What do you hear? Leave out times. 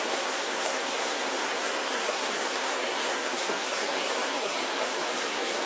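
Mountain stream rushing over rocks in small cascades.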